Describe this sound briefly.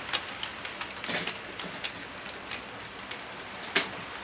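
HO-scale model freight train of refrigerated vans rolling past.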